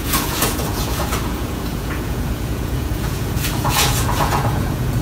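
Knife cutting carrots on a plastic cutting board: a few faint, scattered taps, the loudest about four seconds in.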